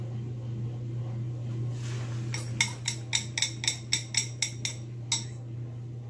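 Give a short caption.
A metal fork clinking against a ceramic mixing bowl while beaten eggs are poured out of it into a skillet.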